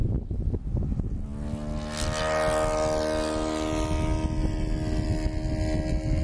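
Electric tricopter's propellers humming in flight, a steady cluster of pitched tones that comes in about one and a half seconds in and holds, over wind rumbling on the microphone.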